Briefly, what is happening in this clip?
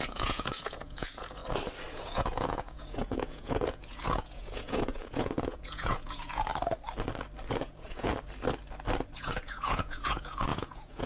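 Close-miked biting and chewing of thin moulded ice: a dense, continuous run of crisp crunches and cracks as the ice shatters between the teeth.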